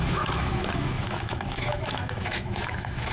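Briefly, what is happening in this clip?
Plastic sweet pouch crinkling and crackling in the hands, with irregular sharp crackles, as it is cut open with scissors.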